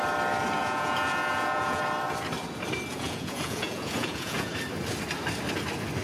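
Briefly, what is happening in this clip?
Freight cars rolling past with a steady rumble and scattered wheel clicks on the rail.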